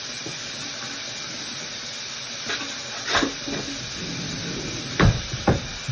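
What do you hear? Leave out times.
Water running from a tap into a bathroom sink, a steady sound of the sink filling, with a few knocks and clacks of things handled at the basin.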